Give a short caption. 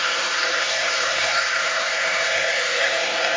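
Angle grinder running steadily under load, its disc grinding the steel of a wood chipper's cutter disc: a loud, even grinding hiss over a steady whine.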